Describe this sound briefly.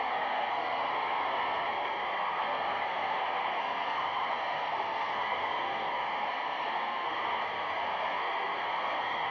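Steady rushing noise, like a constant hiss, with no distinct events.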